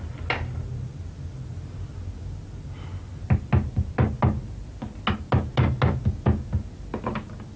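Two light clicks, then a quick run of about fifteen sharp knocks in three uneven groups of about four a second.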